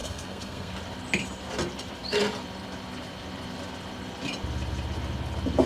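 Clay cookware knocking a few times as pots and a clay frying pan are handled and set down on a clay wood-fired hearth. Short high chirps recur every couple of seconds, and a low steady hum comes in about halfway through.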